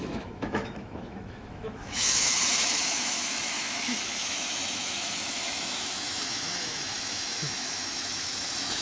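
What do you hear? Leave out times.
Espresso machine steam wand blowing into a bucket of crushed ice.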